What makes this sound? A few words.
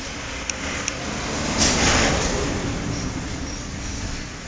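vehicle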